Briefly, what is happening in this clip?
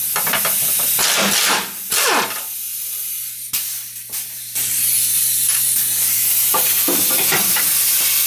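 Workshop tool noise under a truck during transmission removal.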